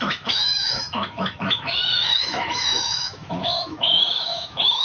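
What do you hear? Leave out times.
Piglet squealing loudly and repeatedly while held up by its hind legs and castrated: a string of high-pitched, wavering squeals, one after another with only brief breaks.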